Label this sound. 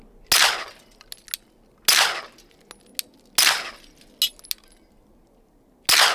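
suppressed pistol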